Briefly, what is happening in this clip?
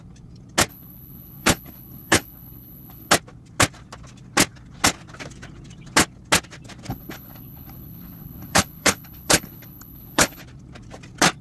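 Pneumatic stapler firing into a wooden frame to fasten chicken wire: about thirty sharp single shots, some in quick pairs, spaced irregularly.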